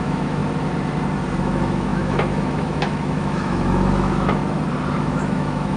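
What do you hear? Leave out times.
JCB 3DX backhoe loader's diesel engine running steadily under load while the backhoe arm digs into and dumps loose earth. Occasional sharp knocks and clanks from the bucket and linkage working the soil.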